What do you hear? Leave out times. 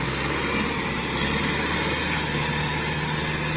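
Kubota M6040 tractor's diesel engine working hard in mud, its pitch rising and falling as it revs up and drops back. A steady whine joins in over the later part.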